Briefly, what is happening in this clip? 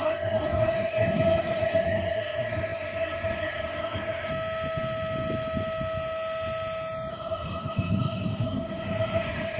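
Airbank Puffer Pro electric pump running as it inflates a kite's leading edge, a steady high motor whine that holds one pitch throughout, over a low, uneven rumble.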